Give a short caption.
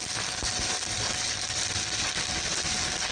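Stick-welding arc burning a 7018 electrode.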